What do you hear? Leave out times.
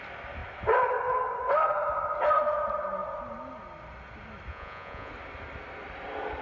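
A chorus of kennelled beagles howling and baying together.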